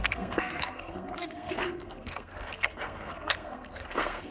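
Close-up wet chewing and mouth smacks while eating rice by hand, with many short sharp clicks, and fingers scraping and pressing rice on a metal tray.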